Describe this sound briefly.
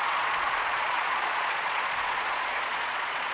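Crowd applause.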